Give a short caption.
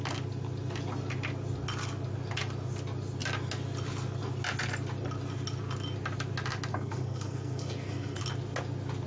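Pine nuts clicking and rattling against a small ceramic bowl as fingers pick out pinches, many small irregular clicks over a steady low hum.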